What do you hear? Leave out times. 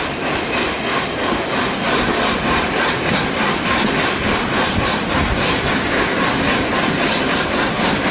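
A steam-hauled heritage passenger train running slowly over jointed track and pointwork, its coach wheels clicking in a quick regular rhythm over a steady rumble, heard from an open carriage window.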